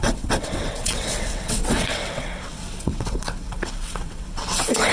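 Pen nib scratching across paper in a few short strokes as a word is written, then a brief rustle of the paper being handled near the end.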